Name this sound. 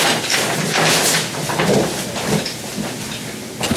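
movement noise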